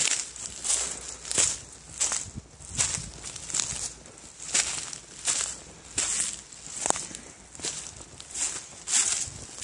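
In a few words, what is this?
footsteps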